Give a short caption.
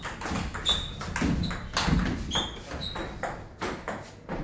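Table tennis rally.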